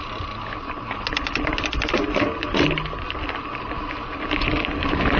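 Trek Fuel EX 7 mountain bike clicking and rattling over a dirt singletrack: a run of sharp, quick clicks between about a half and two and a half seconds in, then tyre and ride noise growing louder near the end.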